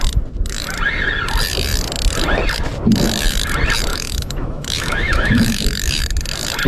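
Spinning reel being cranked to wind in line against a hooked fish, its gears and ratchet whirring and clicking without a break.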